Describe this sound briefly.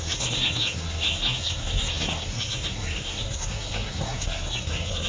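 Mallard ducklings peeping, many short high cheeps in quick runs that keep coming, over a steady low hum.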